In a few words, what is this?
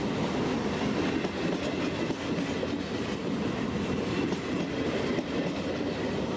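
train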